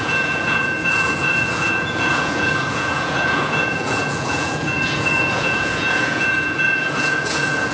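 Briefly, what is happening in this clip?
Double-stack intermodal well cars rolling past: a steady rumble of steel wheels on the rails with light clicking over the joints. A steady high ringing, the level-crossing bell, sounds over it.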